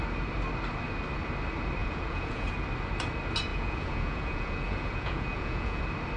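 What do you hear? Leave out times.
Steady running noise of a commercial kitchen's fans and equipment, with a constant high whine. A few light clinks of utensils on a steel bowl and plate sound now and then.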